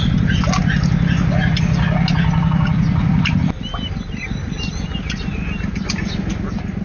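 A person chewing chicken, with small mouth clicks and smacks, while birds chirp now and then. A low steady hum underneath stops abruptly about halfway through.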